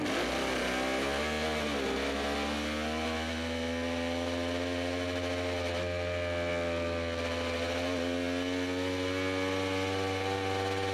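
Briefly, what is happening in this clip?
Works Kawasaki KR750 racer's two-stroke three-cylinder engine running under the rider from onboard, holding steady revs.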